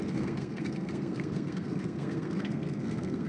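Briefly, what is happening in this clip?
Cabin sound of a Boeing 737-800 airliner landing: steady engine noise with a thin whine.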